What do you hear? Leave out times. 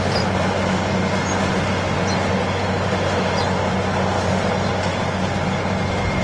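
Dewulf RA3060 self-propelled potato harvester running steadily at work: its 310 hp Deutz six-cylinder diesel drones evenly under a constant rattle from its conveyors as its elevator unloads potatoes into a trailer.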